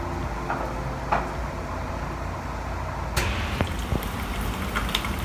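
Cooking at a gas stove: a low steady hum with a few light clicks of a spatula against a frying pan. A little past halfway a soft sizzling hiss comes in, an egg frying in the pan, with small ticks and pops.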